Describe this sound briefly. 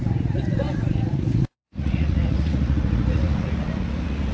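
A motorcycle engine idling steadily with a low, fluttering rumble, under voices talking in the background.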